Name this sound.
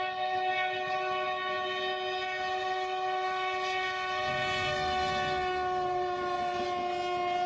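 train horn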